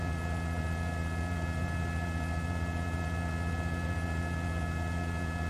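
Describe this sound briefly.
Steady, unbroken drone with a strong low hum and several constant high whining tones: the running noise of the news helicopter filming from overhead.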